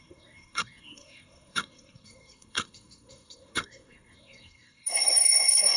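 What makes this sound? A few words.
alarm clock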